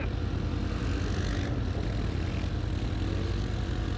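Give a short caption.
ATV engines running and revving up and down as the quad bikes spin donuts on gravel.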